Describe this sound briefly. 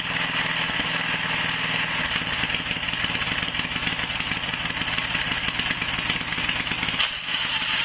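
Air-cooled four-stroke Briggs & Stratton vertical-shaft engine of a homemade outboard motor running steadily.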